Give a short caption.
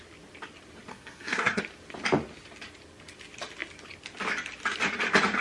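Eating sounds at a table: chewing and handling food and paper wrappers.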